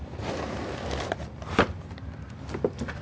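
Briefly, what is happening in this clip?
Cardboard card tray and box contents of a board game being handled and pressed into place: a few soft taps and clicks with faint rustling.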